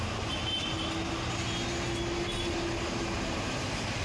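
Steady background noise with a low rumble and hiss, with a faint steady tone for a few seconds in the middle.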